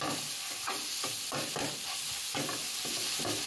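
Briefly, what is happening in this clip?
Rice noodles stir-fried in a black non-stick wok over high heat: a steady sizzle, broken by irregular scrapes and knocks of a metal spatula against the pan as the noodles are tossed.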